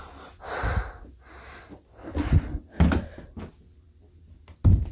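A plastic traffic cone being tossed onto an upholstered chair: a few short, soft knocks and rustles, then a sharp thump near the end, the loudest sound.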